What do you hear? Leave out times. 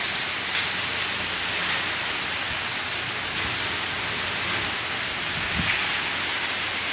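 Heavy typhoon rain in a steady hiss.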